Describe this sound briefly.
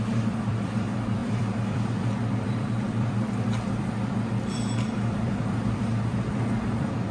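A steady low hum.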